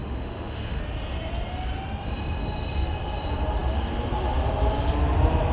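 Elevated Market-Frankford Line train running on the steel El structure overhead, with a low rumble and a whine that slowly rises in pitch, growing steadily louder.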